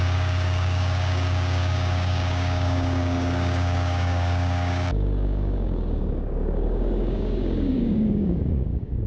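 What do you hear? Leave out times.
Paramotor engine and propeller running steadily in flight.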